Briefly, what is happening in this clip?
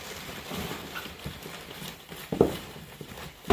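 Paper wrapping rustling and crinkling as hands dig through a cardboard box of wrapped toys, with two hard knocks of objects bumping in the box, the first the louder.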